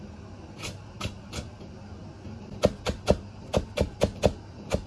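A Chinese cleaver mincing a scallion on a plastic cutting board. A few light cuts come first, then from about halfway a steady run of chopping strokes, about four a second.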